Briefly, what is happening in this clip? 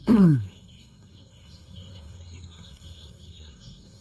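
Outdoor ambience of insects chirping in rapid, high repeated notes over a steady high whine.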